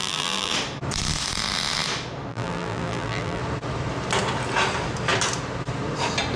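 Two short tack welds from a wire-feed welder, each about a second of crackling arc, a little apart. Then a few light metallic clicks as locking clamp pliers are handled on the steel welding table.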